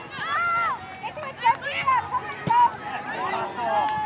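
Several voices shouting and calling out over one another, spectators and players at a soccer game, with a couple of sharp knocks about halfway through.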